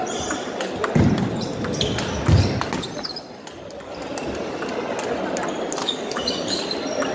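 Table tennis ball clicking back and forth off paddles and table during a rally, with two heavier thumps early on.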